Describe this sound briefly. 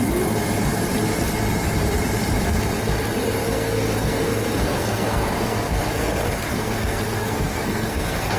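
Steady rumble of a gas camp stove's burners.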